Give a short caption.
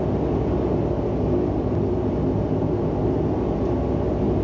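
de Havilland Canada Dash 8-100's turboprop engines and propellers running steadily at taxi power, heard from inside the cabin as a loud, even drone with a steady low hum.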